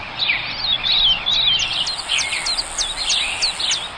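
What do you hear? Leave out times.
Many songbirds singing and chirping outdoors, with short calls overlapping throughout.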